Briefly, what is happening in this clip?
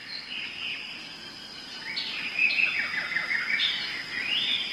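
Outdoor ambience of several birds chirping and calling over a steady high-pitched whine.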